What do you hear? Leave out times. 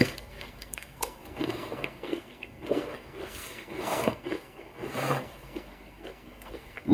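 A person chewing spoonfuls of Frosted Cheerios in milk, with many short, irregular soft sounds.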